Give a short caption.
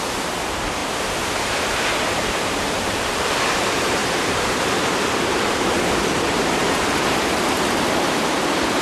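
Ocean surf washing onto a beach.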